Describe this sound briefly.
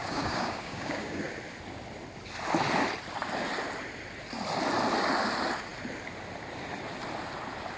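Small waves lapping and washing up onto a sandy beach: a steady hiss of surf.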